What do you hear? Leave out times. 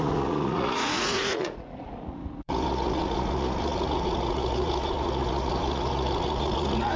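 Dodge Challenger's V8 accelerating.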